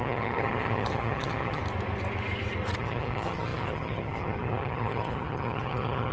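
A motor or engine running steadily: a low hum with a fast, even pulse, cutting off suddenly near the end.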